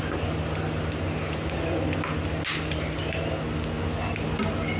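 Oil heating in a clay pot, giving off occasional sharp ticks and crackles over a steady low hum, with the loudest ticks a little past the two-second mark.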